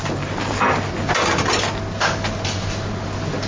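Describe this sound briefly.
Steel kebab skewers and tongs clinking and clattering against the metal rim of a charcoal grill as vegetable skewers are laid over the coals. There are scattered sharp metallic knocks.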